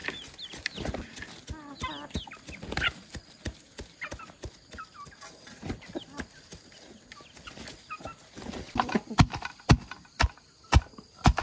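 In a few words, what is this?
chopping, chickens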